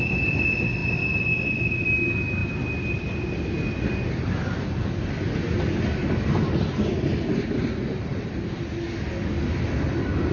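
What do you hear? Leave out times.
Freight train cars rolling past close by: a steady rumble and clatter of steel wheels on the rails.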